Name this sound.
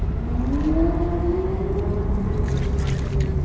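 car engine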